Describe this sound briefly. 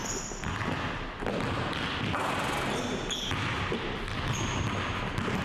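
Basketball being dribbled and bounced on a hardwood gym floor during a pickup game, with a few short high sneaker squeaks.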